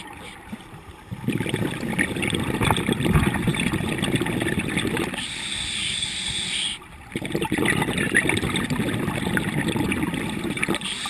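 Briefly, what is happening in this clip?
Scuba diver breathing through a regulator underwater, heard through a camera's waterproof housing.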